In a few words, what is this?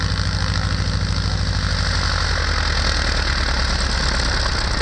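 engine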